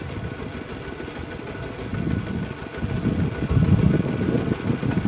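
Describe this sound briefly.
Two-wheel walking tractor with steel cage wheels running steadily as it ploughs, growing louder as it comes closer.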